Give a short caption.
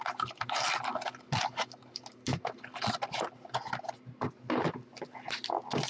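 Foil wrappers crinkling and rustling as trading-card packs and boxes are handled and torn open, with scattered sharp taps and knocks at irregular intervals.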